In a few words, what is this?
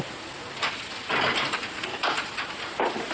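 hiss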